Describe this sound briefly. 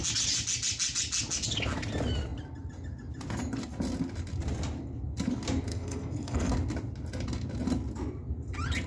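Caged budgerigars.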